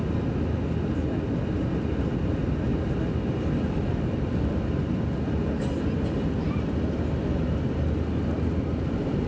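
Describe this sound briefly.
Steady cabin noise inside an Airbus A321 speeding down the runway on its takeoff roll: low engine roar with the rumble of the wheels.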